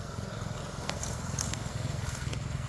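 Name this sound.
vehicle engine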